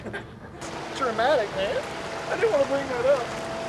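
A person's voice making high, wavering, sung-like sounds, the pitch sliding up and down, over a steady hiss that begins suddenly about a second in.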